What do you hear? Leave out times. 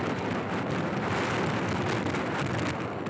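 Steady wind rushing over the microphone of a moving motorcycle, mixed with road and engine noise while riding at speed on a highway.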